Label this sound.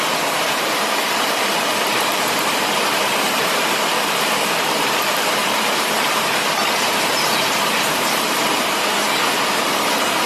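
machinery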